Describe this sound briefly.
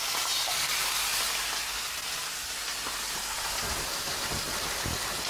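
Sea bream fillets sizzling skin-side down in olive oil in a hot frying pan, flash-frying to crisp the skin.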